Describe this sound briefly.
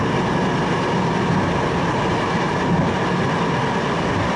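Passenger train running at speed along the track: a steady rumble of wheels on rail with a steady whine over it, heard from inside the leading cab.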